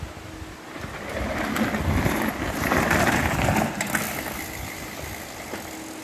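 Mountain bike passing close by, its tyres rolling over a dirt trail. The sound swells to a peak about two and a half seconds in and then fades as the bike rides away.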